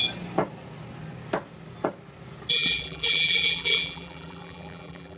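Four sharp knocks in the first two seconds, then a high-pitched vehicle horn honking twice, a short toot followed by a longer one.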